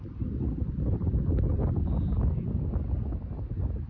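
Wind buffeting the phone's microphone: a loud, uneven low rumble that swells through the middle.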